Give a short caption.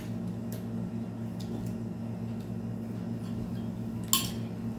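Light clinks and taps of a plate and dishes while food is eaten by hand.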